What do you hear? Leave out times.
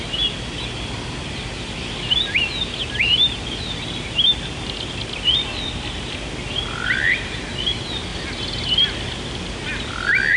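Birds calling: many short, high chirps and whistles scattered throughout.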